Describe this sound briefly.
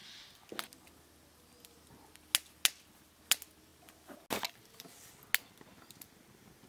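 Scattered sharp clicks and light knocks, irregularly spaced.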